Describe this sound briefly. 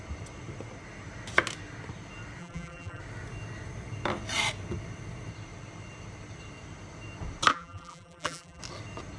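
Kitchen knife chopping a cucumber on a plastic cutting board.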